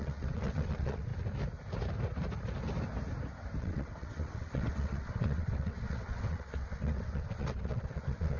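Rumble of a moving passenger train heard from the coach, with heavy wind on the microphone and scattered knocks. A train horn cuts off within the first half-second.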